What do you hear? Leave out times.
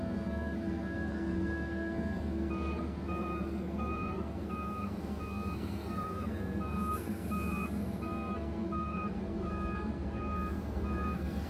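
Mantsinen 95 hydraulic material handler working, its power unit humming steadily.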